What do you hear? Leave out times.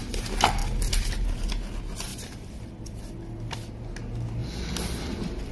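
Paper rustling and crinkling as folded instruction sheets are handled and unfolded.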